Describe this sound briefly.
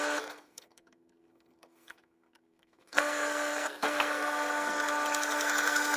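Restored bandsaw with a metal-cutting blade running and cutting test pieces of acrylic, teak and brass, a steady motor hum under the noise of the blade in the cut.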